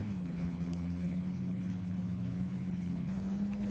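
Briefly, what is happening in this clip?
Lamborghini Aventador LP700-4's naturally aspirated 6.5-litre V12 idling steadily.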